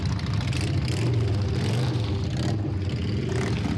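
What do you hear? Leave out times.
A procession of heavy cruiser and touring motorcycles rumbling past at low speed, one after another, their engines running steadily with no break.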